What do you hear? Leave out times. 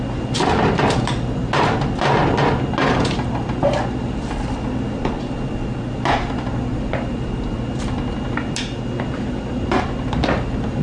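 Kitchen tongs clicking and clattering against a plastic container and a foil-lined sheet pan as raw shrimp are lifted out of marinade and laid down.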